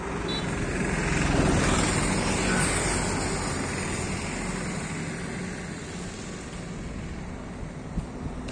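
A passing road vehicle: steady engine and road noise that builds to a peak about one and a half seconds in, then slowly fades as it moves away.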